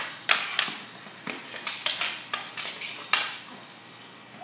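Street hockey sticks clacking against each other and scraping on a concrete driveway as two players fight for the ball: a rapid, irregular run of sharp clacks, loudest about half a second in and again past three seconds.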